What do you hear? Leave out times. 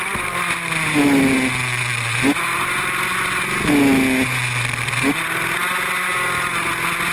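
Small motorbike engine revving up and falling back again and again as it is throttled through the corners.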